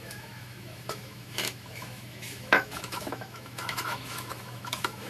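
Light clicks and clinks of metal tools and a circuit board being handled, with one sharp click about three seconds in and a smaller one near the end, over a steady low hum.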